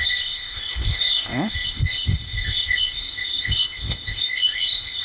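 A steady night chorus of short, high chirps repeating rapidly at two pitches, with irregular thumps and rustling of footsteps through wet undergrowth.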